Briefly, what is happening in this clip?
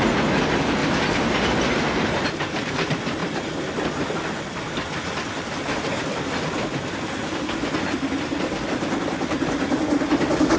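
Steam-hauled train running at speed: a steady rush of wheel and wind noise with rapid clattering of the wheels over the rails.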